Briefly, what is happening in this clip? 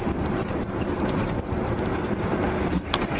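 Steady engine and road drone from inside a vehicle on a wet road.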